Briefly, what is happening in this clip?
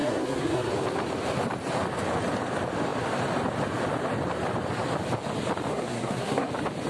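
Diesel lorry running at highway speed, first heard from inside the cab as a steady engine hum.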